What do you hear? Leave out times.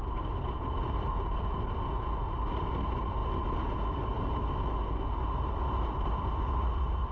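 Motorcycle riding at a steady speed, heard from an onboard microphone: a constant drone of engine, wind and road rumble.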